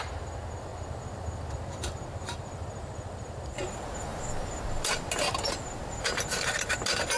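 Metal camp cookware clinking and knocking as an aluminium kettle is set on a gas-canister stove and its lid is handled. This comes as a cluster of sharp clinks, some ringing briefly, from about four and a half seconds in. Before that there is only a faint steady background with a thin high tone and a few soft clicks.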